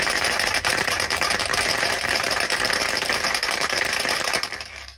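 Aerosol can of spray paint being shaken hard, its mixing ball rattling rapidly inside to mix the paint; the rattling stops about four and a half seconds in.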